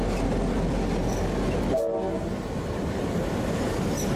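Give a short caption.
V/Line N-class diesel locomotive N472 passing at slow speed with its engine running. The train's passenger carriages follow, rolling by with steady wheel clatter.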